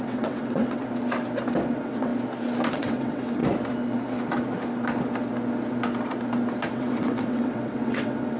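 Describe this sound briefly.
Sharp plastic clicks and snaps as the hinge cover strip above an HP G71 laptop's keyboard is pried loose with a plastic pry tool.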